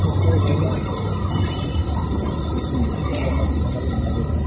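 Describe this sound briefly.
Steady rushing hiss of a park fountain's water jet splashing into its pond, with a low rumble underneath.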